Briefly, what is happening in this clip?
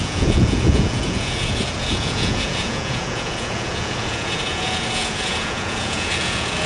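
Steady outdoor background noise with a high hiss.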